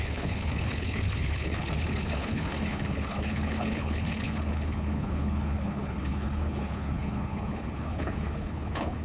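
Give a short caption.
Diesel engines of a Volvo tracked excavator and a farm tractor running steadily while the excavator digs and loads silt.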